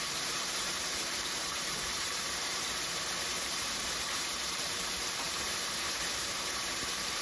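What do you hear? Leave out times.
Hot oil sizzling steadily around small whole fish frying in a deep pan, an even hiss that does not let up.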